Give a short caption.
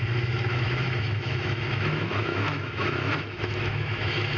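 Big-block V8 of a dirt-track modified heard from inside the cockpit, running at a low, nearly constant engine speed.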